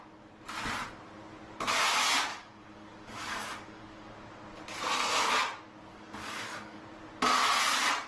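Steel trowel scraping tile mortar in a steady run of about eight scraping strokes, roughly one every 1.3 s, alternating louder and softer.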